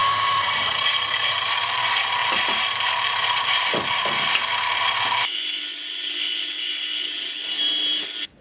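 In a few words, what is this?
power tool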